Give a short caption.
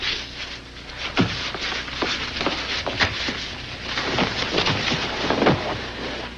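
Cloth rag rubbed over hands, rustling and scraping, mixed with shuffling footsteps on a hard floor: a dense run of short scuffs with no let-up.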